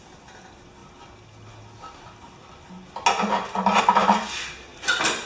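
Clattering and scraping of hands working a shop-towel rag in and out of a small pressure-washer engine's fuel tank to soak up old gasoline. It comes in short, irregular bursts starting about two and a half seconds in, after a quiet stretch.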